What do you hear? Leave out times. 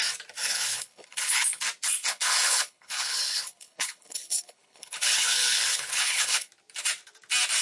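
Intermittent shop work.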